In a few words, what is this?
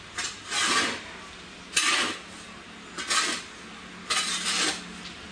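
scraping tool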